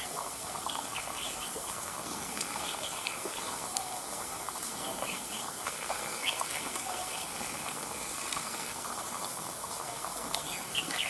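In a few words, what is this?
bulbul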